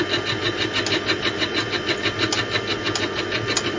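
Milling machine taking a light cut across the cast iron port face of a model steam engine cylinder with an end mill at about 250 rpm. The motor hums steadily under a rhythmic ticking from the cut, about five ticks a second.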